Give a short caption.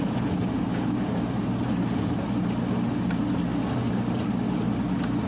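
Industrial shredder's rotating cutter shaft chewing through laminated chipboard panels.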